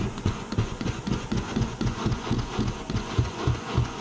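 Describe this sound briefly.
Lego plastic DOHC model engine running under throttle.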